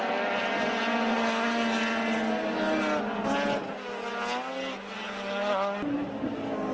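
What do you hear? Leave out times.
Rallycross cars racing on a gravel track, their engines revving hard and the pitch climbing and dropping over and over through gear changes and corners.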